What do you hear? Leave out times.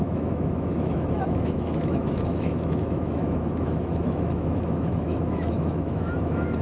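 Steady, loud cabin noise of an Airbus A320-family airliner in flight.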